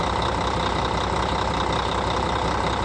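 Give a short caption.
2007 Volvo VED12 12-litre inline-six diesel idling steadily in the truck.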